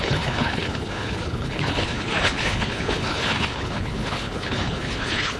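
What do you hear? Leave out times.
Eating sounds: chewing and mouth noises in irregular bursts.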